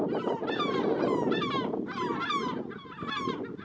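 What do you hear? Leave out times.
Many yellow-legged gulls calling at once over their breeding colony: a dense chorus of overlapping, repeated calls.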